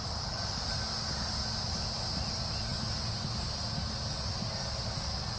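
Steady, high-pitched insect chorus in two continuous bands, over a low rumble with soft irregular thuds.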